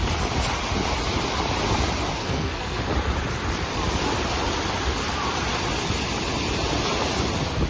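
Sea surf: small waves breaking and washing up a pebble beach in a steady rush of noise, with wind buffeting the microphone.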